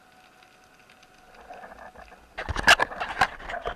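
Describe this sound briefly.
Underwater sound through a camera housing on a speargun: scattered knocks and scrapes as the diver handles the gun and a caught fish, over a faint steady hum.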